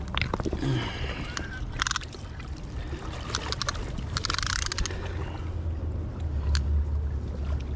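Steady low rumble of wind on the microphone, with intermittent rustles and clicks as hands pull out a tape measure and lay it along a fish on the rocks.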